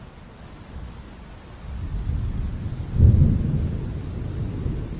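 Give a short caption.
Steady pouring rain with rolling thunder.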